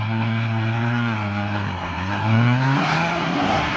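Nissan 4x4's engine pulling through deep mud, holding a steady note, then revving up with a rising pitch about two seconds in as the truck climbs toward the camera.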